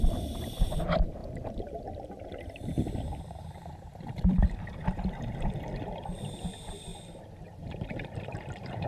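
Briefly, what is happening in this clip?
Scuba diver breathing through a regulator underwater.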